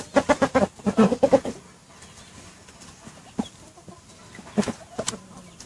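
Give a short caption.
Australorp chickens clucking, mostly faint.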